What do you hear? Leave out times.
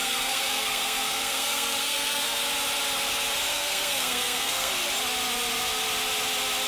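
Brushless motors and propellers of a QAV250 racing quadcopter whining in flight, heard from its onboard camera, with several tones rising and falling together as the throttle changes, over a steady rush of air.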